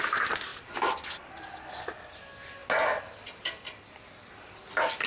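A metal basin and a broom knocking and scraping on wet floor tiles, with a sharp clatter about two and a half seconds in and a louder one near the end.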